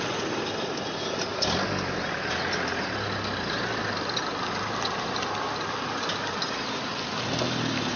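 Steady rushing background noise with a faint low hum through the middle and a few short clicks.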